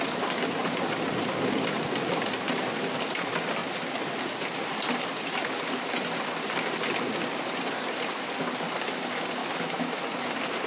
Heavy rain on an open window with decreasing intensity during a late summer thunderstorm. South Yorkshire, England August 2017. Recorded with voice recorder on a Samsung Galaxy S8 smartphone and edited in Adobe Audition.